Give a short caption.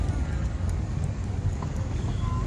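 Busy street ambience: a steady low rumble of traffic with faint voices mixed in.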